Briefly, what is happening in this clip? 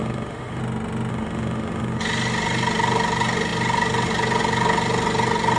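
Axminster AWFS16 16-inch hobby scroll saw running, its blade stroking up and down with a steady, fast, rhythmic hum; not very quiet.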